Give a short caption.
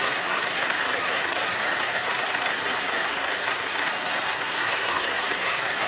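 Borewell drilling rig running steadily under load: the rig's engine and air compressor make a constant heavy drone, mixed with the rush of air and muddy water blowing up out of the bore.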